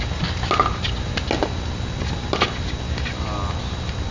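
Pickleball paddles striking a hard plastic pickleball in a rally: four sharp pocks about a second apart, the second followed at once by a lighter tap.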